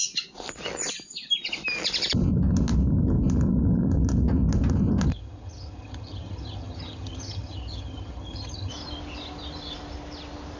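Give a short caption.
Small birds chirping in the background through a string of separate short sounds.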